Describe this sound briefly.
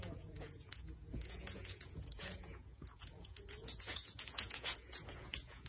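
Soft rustling of a fleece blanket and small irregular clicks and jingles as a dog noses and tugs at it, its collar tag tapping.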